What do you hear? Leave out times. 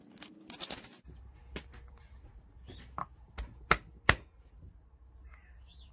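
Kitchen knife chopping on a wooden cutting board as chillies and ginger are sliced: quick runs of sharp knocks, with pauses between runs.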